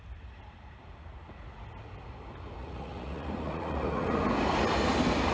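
Passing train: an HLB VT2E diesel railcar approaching along the track, growing louder from about halfway in and loudest near the end as it runs close past, its wheels clicking over the rails.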